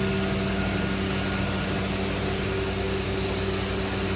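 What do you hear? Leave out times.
Techno CNC router running steadily: a constant hum over an even rushing noise.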